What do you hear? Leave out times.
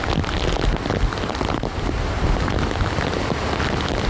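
Steady rain falling, a dense patter of drops.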